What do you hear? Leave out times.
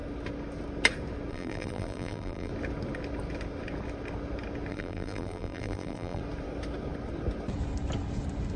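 Steady road and engine noise heard from inside a moving vehicle.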